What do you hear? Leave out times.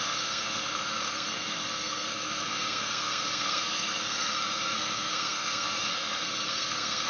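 Sawmill band saw running steadily while acacia logs are fed through it, a constant high whine over the machine's drone.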